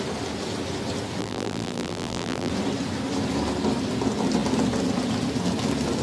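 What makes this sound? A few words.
rain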